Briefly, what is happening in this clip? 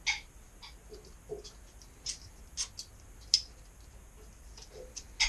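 Irregular sharp clicks and knocks as a screen frame is assembled, its cut side pieces fitted and pressed together at the corners, over a low steady hum.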